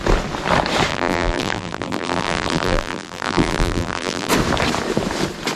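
Footsteps in snow on a steep mountain trail, an uneven run of short crunching steps with some rustle of gear.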